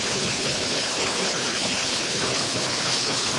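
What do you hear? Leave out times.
Fountain water pouring steadily into its basin: a constant splashing rush.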